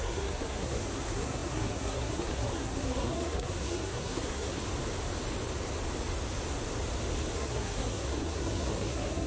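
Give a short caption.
Surf breaking and washing over a rocky shore: a steady, unbroken rush with a deep rumble underneath.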